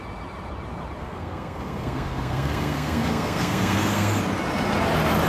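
City bus approaching and pulling in to the stop, its engine growing steadily louder until it is closest near the end.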